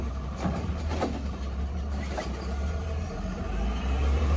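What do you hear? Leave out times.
Heil Rapid Rail automated side-loader garbage truck emptying a recycling cart: recyclables clatter into the hopper over the diesel engine's steady idle.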